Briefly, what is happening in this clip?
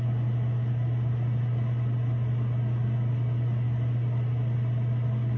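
A steady low hum that does not change.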